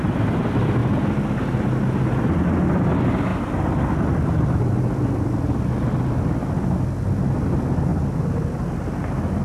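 Low, steady engine rumble of a vehicle. It swells to its loudest about three seconds in, then eases off.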